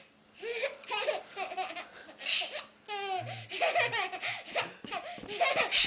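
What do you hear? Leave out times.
Toddler laughing in repeated bouts, with short pauses between them.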